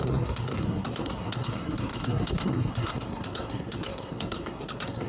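Water buffalo's hooves clip-clopping at a quick, even pace, about six beats a second, over a motor vehicle's engine running low and steady.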